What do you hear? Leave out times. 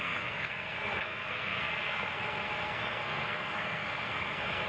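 Hitachi 310 tracked excavator working under load, its diesel engine and hydraulics running with a steady high whine, as it digs rock and dumps it into a dump truck's steel bed with irregular clattering knocks.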